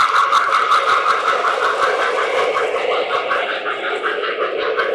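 Lionel O-gauge model train running on track, its wheels clicking in a fast, even rhythm, about seven clicks a second, over a steady motor whine.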